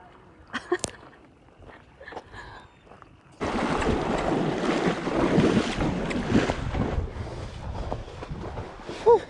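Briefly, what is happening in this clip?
A horse wading and swimming through a muddy stock pond, water splashing and churning around it close to the saddle.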